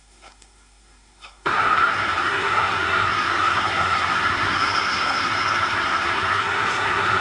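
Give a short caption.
A few light clicks as the MDF discs are handled on the mandrel.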